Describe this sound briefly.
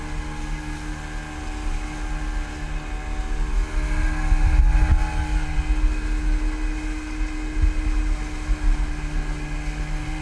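A single outboard motor drives a trimaran along at speed, its drone holding a steady pitch.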